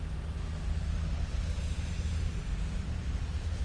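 CSX freight train approaching in reverse, caboose first: a steady low rumble with a hiss above it.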